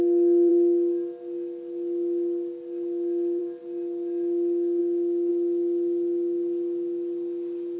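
Frosted quartz crystal singing bowls played with a mallet: one steady, pure ringing tone with fainter higher tones above it. The tone dips and swells a few times in the first half, then holds and slowly fades near the end.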